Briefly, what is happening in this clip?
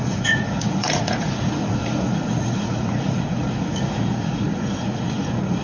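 Hand working dragonfruit cuttings and potting mix inside a tall glass jar.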